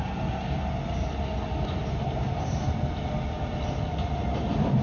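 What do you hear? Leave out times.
C151 MRT train heard from inside the carriage as it slows into a station.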